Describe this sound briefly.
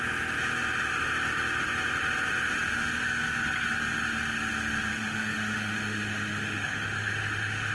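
Triumph Trophy 900 three-cylinder engine running steadily at road speed, heard from a bike-mounted camera against rushing wind noise.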